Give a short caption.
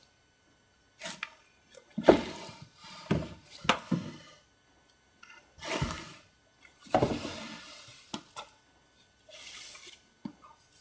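Rummaging in a wooden wardrobe: a drawer and a box being slid and moved, with a few sharp knocks and short rustling, scraping swells in irregular bursts.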